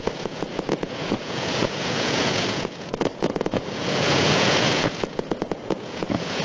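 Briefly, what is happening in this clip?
Fireworks display.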